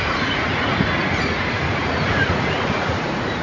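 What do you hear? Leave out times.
Ocean surf washing on a rocky beach, with faint short high calls scattered over it, gradually fading out.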